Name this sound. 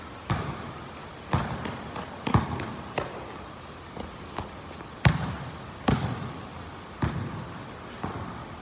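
basketball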